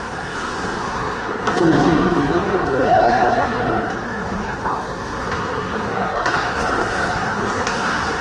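Live ice hockey play on an indoor rink: a steady wash of skates on the ice, a few sharp clacks of sticks and puck, and voices calling out, loudest around two to three seconds in.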